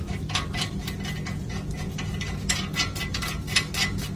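Lug nuts being spun by hand onto the wheel studs of a Jeep front hub to hold a new brake rotor on: a run of light, irregular metallic clicks, several a second, over a steady low hum.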